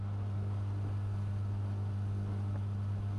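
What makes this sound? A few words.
outboard motor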